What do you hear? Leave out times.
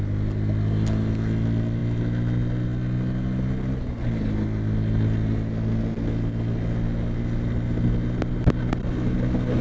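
Bajaj Pulsar N160's single-cylinder engine accelerating hard.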